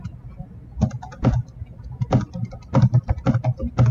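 Typing on a computer keyboard: faint, irregular key clicks that begin about a second in and come several times a second.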